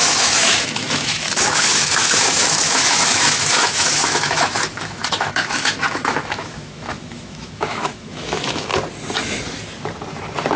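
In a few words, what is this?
packaging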